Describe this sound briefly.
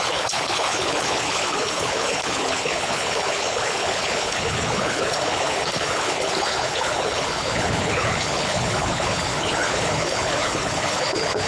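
Steady rushing of running water.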